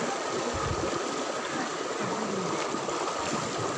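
Shallow rocky river running over and between stones: a steady, even rush of flowing water.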